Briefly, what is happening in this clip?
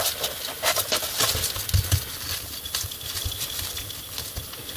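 Irregular clicks, scrapes and rustling from gloved hands working on a laptop's screen assembly, prying off the plastic bezel and handling the LCD panel.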